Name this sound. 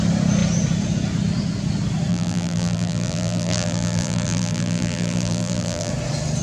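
vehicle engine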